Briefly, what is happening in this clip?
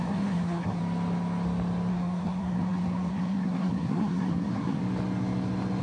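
Honda BF350 5.0-litre V8 four-stroke outboard running at speed, with water rushing past the hull. The engine pitch steps up several times.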